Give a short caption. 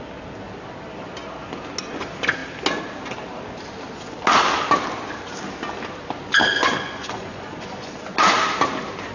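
Badminton rally.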